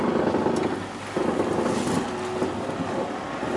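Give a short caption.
A vehicle driving along, its engine running steadily under a continuous rumble of motion noise.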